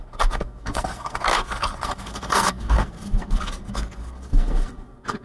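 Clicks and scrapes of a Samsung 860 Evo SSD being handled and pushed into a USB drive caddy: a run of short sharp clicks with a couple of longer scrapes about one and a half and two and a half seconds in.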